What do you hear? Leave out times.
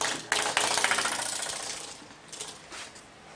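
Spring door stop on a baseboard flicked and left vibrating.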